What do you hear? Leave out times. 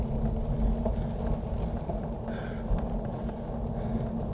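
Steady low rumble of wind buffeting the microphone and tyres rolling on pavement as a drop-bar bicycle rides at speed. The level swells and eases throughout.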